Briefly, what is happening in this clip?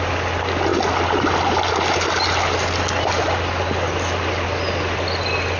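Hooked trout splashing and thrashing at the surface as it fights the line, in two bouts.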